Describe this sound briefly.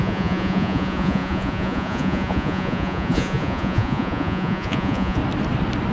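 Steady background rumble of distant city traffic, with faint voices now and then.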